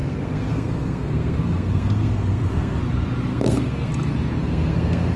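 Steady low hum of an idling car engine, with a single short click about three and a half seconds in.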